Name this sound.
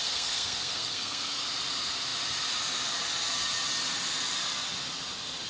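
roasting machine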